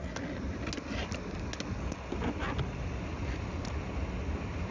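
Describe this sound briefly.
Car cabin noise on a wet road.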